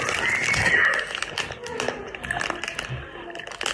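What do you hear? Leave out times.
Plastic snack wrapper crinkling in the hands as a packet of mini chocolate chip cookies is turned and handled: a run of small crackles all the way through.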